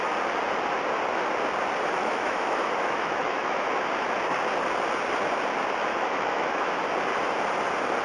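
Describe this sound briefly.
Heavy tropical-storm rain pouring down, a steady even hiss that does not let up.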